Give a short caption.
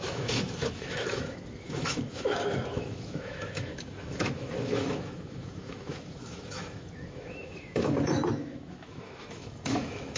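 Forge fire crackling and popping around a blade heating in the coals.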